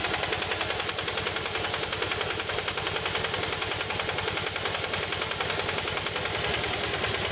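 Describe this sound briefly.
Single-cylinder diesel engine of a Yanmar two-wheel hand tractor running steadily with a fast, even chugging.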